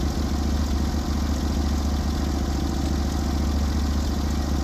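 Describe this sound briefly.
Norwood HD36v2 portable bandsaw mill's gas engine idling steadily.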